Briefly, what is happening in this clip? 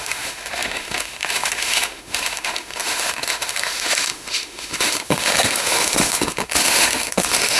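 Clear plastic zip bags of cross-stitch floss and bead packets crinkling as they are handled and moved about, in irregular bursts of rustling.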